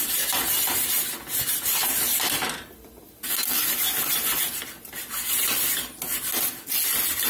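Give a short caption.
Metal tongs clicking and scraping against a skillet as whole shrimp are turned and butter is stirred into the sauce, which sizzles underneath.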